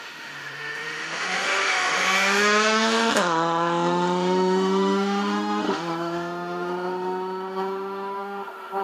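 Rally car passing at full throttle, its engine climbing in pitch and dropping sharply at two upshifts, the first about a third of the way in and the second past the middle, then running on high as it pulls away.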